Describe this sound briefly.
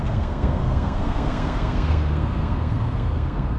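Double-decker bus driving past.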